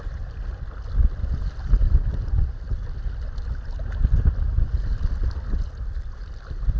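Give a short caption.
Wind buffeting the microphone as a loud rumble that rises and falls in gusts, over choppy water sloshing against a kayak's hull.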